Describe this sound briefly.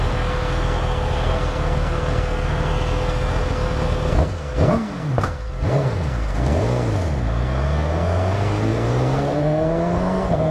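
BMW S1000RR inline-four engine idling in neutral.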